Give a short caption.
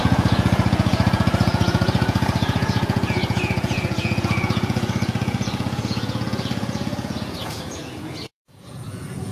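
A small Honda step-through motorbike's single-cylinder four-stroke engine running and pulling away, its steady drone slowly fading as it rides off.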